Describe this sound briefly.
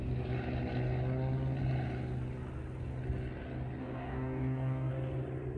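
Single-engine propeller plane flying aerobatics overhead, a steady engine-and-propeller drone whose pitch shifts up and down several times as the power changes through the manoeuvres.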